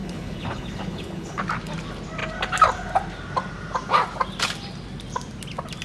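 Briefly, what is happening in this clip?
Chickens clucking as they feed, mixed with many short, sharp clicks.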